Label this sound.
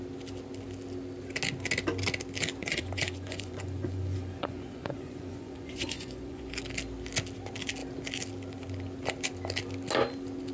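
spoon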